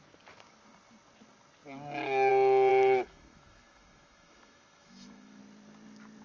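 Bactrian camel calling: a loud, drawn-out moaning bellow about one and a half seconds in, lasting over a second, then a quieter, lower call a few seconds later.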